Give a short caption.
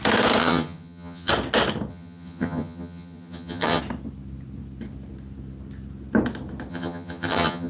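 Irregular clicks and clunks from the programme timer dial of an Indesit condenser tumble dryer being turned by hand.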